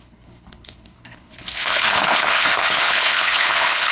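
A few faint ticks, then about one and a half seconds in, wet spinach leaves hit hot oil in a pan and it breaks into a steady sizzle that rises sharply and stays up.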